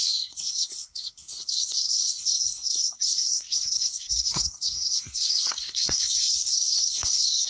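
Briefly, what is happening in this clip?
A colony of baya weavers chirping and chattering continuously, many birds at once, in high, rapid, overlapping calls.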